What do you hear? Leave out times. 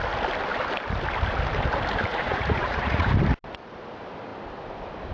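Steady rushing of a mountain stream, with wind buffeting the microphone in low rumbles.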